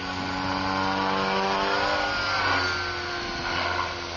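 Align T-Rex 500 electric flybarless RC helicopter flying overhead: a steady whine of the electric motor and rotor, its pitch wavering and gliding up as it manoeuvres, loudest in the middle.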